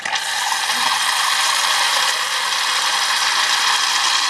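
Soviet home soda siphon, charged with a CO2 cartridge, jetting carbonated water from its spout into a glass under gas pressure: a loud, steady hiss that starts a moment after the lever is pressed.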